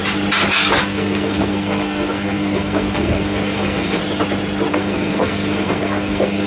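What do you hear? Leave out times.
KDK 15WUE 07 kitchen window exhaust fan running with a steady hum.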